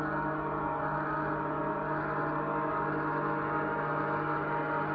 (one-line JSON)
{"title": "Middleton Light Railway - Middleton Light Railway 1758", "description": "The worlds oldest working railway", "latitude": "53.77", "longitude": "-1.54", "altitude": "37", "timezone": "GMT+1"}